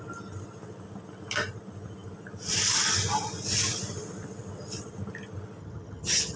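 A spatula stirring thick curry in a metal pan: about five short scraping strokes, the loudest and longest about two and a half seconds in.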